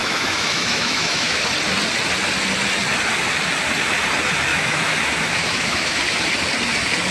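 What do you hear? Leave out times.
Garden stream running over rocks in a small cascade.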